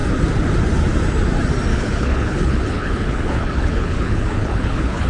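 Steady city street traffic: cars idling and moving through a crossing, a continuous low rumble.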